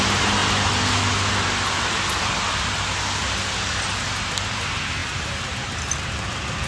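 Steady road noise and a low engine hum inside a moving car.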